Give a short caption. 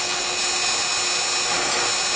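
AC TIG welding arc on 7075 aluminium, fusing a tee joint with filler rod.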